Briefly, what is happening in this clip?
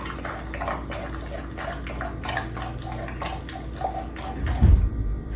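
A large dog chewing raw meat: wet smacking and irregular crunching clicks.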